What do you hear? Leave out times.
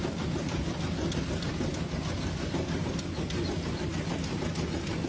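Matchstick-making machinery running: a loud, steady mechanical clatter of machines and wooden match splints.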